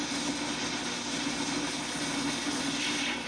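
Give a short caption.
Hot air rework station blowing: a steady hiss of air over a constant fan motor hum, the hiss swelling and falling back several times, as it heats the flux-coated solder joints of a micro USB port on a circuit board.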